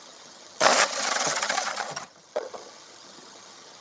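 A shot from a drill-powered wooden spiral launcher. A sharp crack comes about a second in, followed by a dense, fast rattle lasting about a second and a half as a 25 mm steel ball is whirled around the wooden spiral by the spinning two-blade propeller. A single knock follows shortly after.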